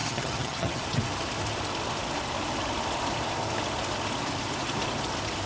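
Steady rushing of running water, with two faint knocks about half a second in.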